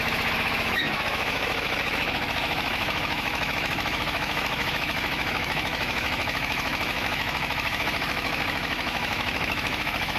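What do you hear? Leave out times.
Diesel tractor engines running steadily with loaded trolleys bogged in mud: a Swaraj 744 FE.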